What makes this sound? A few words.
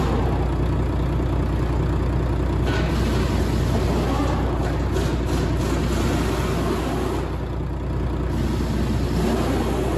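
diesel engine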